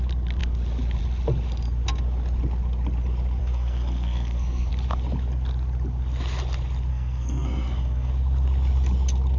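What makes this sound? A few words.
outboard motor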